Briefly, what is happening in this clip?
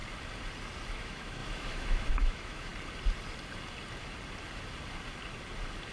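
Steady rush of flowing river water.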